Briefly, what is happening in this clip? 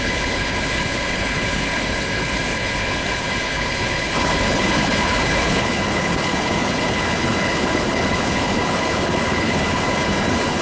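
Helicopter running, heard from inside the cabin.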